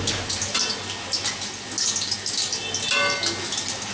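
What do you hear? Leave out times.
Battered chicken pieces deep-frying in oil in a steel wok: a steady sizzle with dense irregular crackles and pops. A few sharper clicks with a short ring, from the metal spoon tapping the wok as the pieces are turned.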